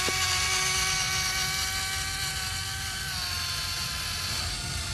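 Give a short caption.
Small electric gear motor of an RC toy tractor whining steadily as it drives, with a gearbox buzz underneath.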